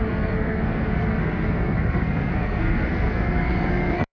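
Steady rumbling noise of wind on a chest-mounted action camera's microphone mixed with road traffic, cutting off suddenly near the end.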